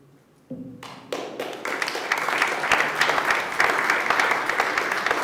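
Audience applause: clapping starts about a second in and quickly swells to steady, dense clapping.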